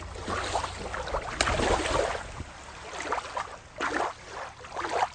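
Small waves lapping and splashing against a rocky shoreline. About two and a half seconds in, the sound cuts to a quieter recording with soft swishes of water every second or so.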